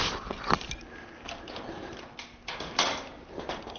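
Clinks, knocks and scuffs of climbing hardware, rope and boots against a steel tower and grated platform as a climber hauls himself off the rope and up onto the platform, with a burst of them at the start and more about three seconds in.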